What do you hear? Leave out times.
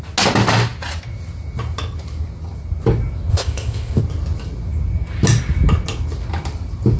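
Cordless drill-driver running in short bursts, backing out the screws of a submersible pump's casing. Between the bursts come small clicks and knocks of metal parts.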